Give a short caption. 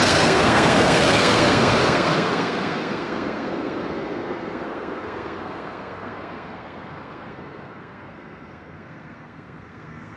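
Boeing 767-300ER jet engines on landing approach, passing low overhead.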